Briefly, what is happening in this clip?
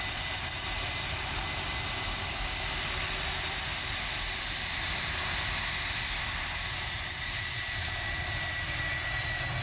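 Boeing 757-200 jet engines running at low power as the airliner taxis past.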